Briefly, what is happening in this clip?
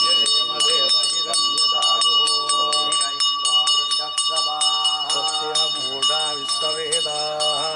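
Men's voices chanting Sanskrit mantras, with a bell rung rapidly and without pause over the chant.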